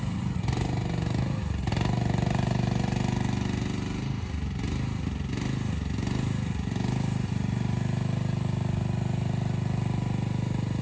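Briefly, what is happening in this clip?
Small 13.5 hp gasoline engine of a Machpro MP15 mini hydraulic excavator running steadily while the machine travels and turns on its rubber tracks. The engine pitch dips and recovers again and again as the controls are worked.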